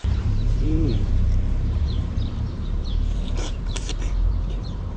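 Wind rumbling on the microphone, with birds chirping now and then and a low, bending bird call about half a second in.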